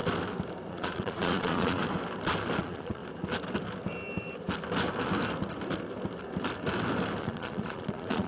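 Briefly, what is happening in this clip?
Rail excursion car WCRG 1945 running along the track: a steady engine hum under the noise of wheels rolling on the rails, with wind buffeting the microphone.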